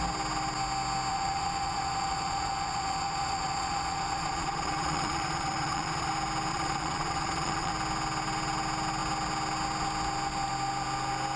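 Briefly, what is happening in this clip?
Onboard sound of an Align T-Rex 550E electric radio-controlled helicopter in flight: a steady, high-pitched whine from the motor and gears over rushing wind and vibration noise, its pitch holding almost constant.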